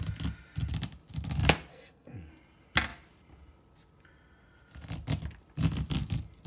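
Chef's knife slicing kernels off an ear of fresh white corn held upright on a flexible plastic cutting board: a run of scraping, tearing strokes down the cob as the kernels fall onto the board. There is a pause in the middle, then more strokes, with one sharp knock about three seconds in.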